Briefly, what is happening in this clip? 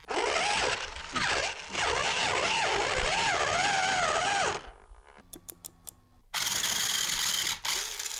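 Small electric toy motors and plastic gearboxes run on far more than their rated voltage, whirring, buzzing and clattering at high speed.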